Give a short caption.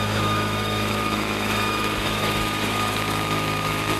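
Large scale RC model of a Boeing-Vertol CH-47 Chinook flying.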